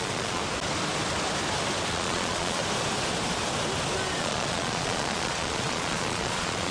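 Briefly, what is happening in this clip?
Düden River water rushing white over rock ledges: a loud, steady rush of water.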